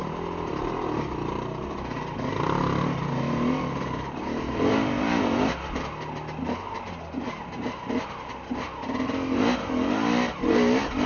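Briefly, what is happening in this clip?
Enduro dirt bike engine revving up and down in short bursts as it is ridden slowly over rocks, with knocks and clatter from the bike over the rough ground.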